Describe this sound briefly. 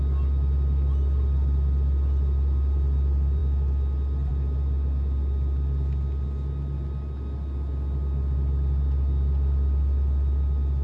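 Airliner cabin noise during the climb after takeoff.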